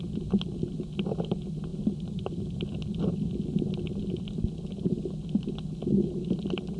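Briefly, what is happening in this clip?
Underwater ambience on a coral reef, recorded by a submerged camera: a steady muffled low rumble with many irregular sharp clicks and crackles.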